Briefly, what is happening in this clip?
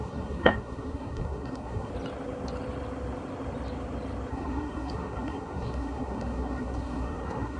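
Light clinks of a metal spoon against ceramic noodle bowls.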